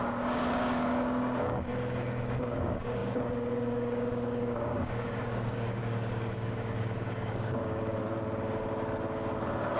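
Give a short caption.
Ferrari GTC4Lusso's V12 through its Capristo aftermarket exhaust, heard from outside the car while it drives on.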